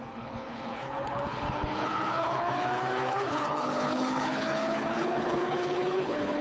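Ferrari F12's V12 engine accelerating hard. It gets louder about one and a half seconds in, then the pitch climbs and drops back twice as it changes up through the gears.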